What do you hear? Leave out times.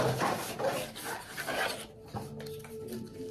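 Hair-dye box and packaging being handled: rustling with scattered clicks, taps and knocks.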